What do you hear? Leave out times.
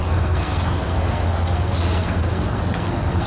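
A dog sniffing hard while searching by scent: runs of short, quick sniffs, several in a row, over a steady low hum.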